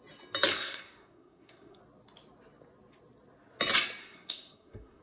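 Metal spoon and fork scraping across a ceramic dinner plate as fried rice is scooped up, twice: about half a second in and again about three and a half seconds in. A light clink follows the second scrape.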